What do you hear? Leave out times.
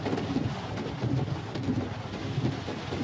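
Heavy rain drumming on a car's roof and windscreen, heard from inside the cabin as a dense, steady hiss.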